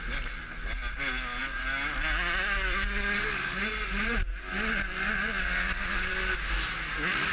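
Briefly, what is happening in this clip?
Husqvarna TC125 two-stroke motocross engine revving hard under riding load, its pitch rising and falling as the throttle opens and closes, with brief drops where it backs off, heard from a camera mounted on the bike.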